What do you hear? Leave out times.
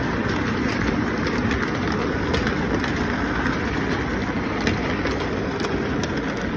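Model train rolling steadily past at close range: a continuous running noise with a light patter of small clicks from its wheels on the track.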